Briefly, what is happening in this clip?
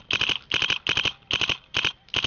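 Dye DM12 paintball marker firing close by.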